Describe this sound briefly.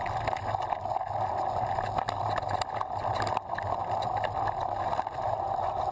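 Downhill mountain bike riding down a dirt forest trail, heard from a camera mounted on the bike or rider. A steady rushing rumble of tyres and wind runs throughout, with frequent small knocks and rattles over the bumps.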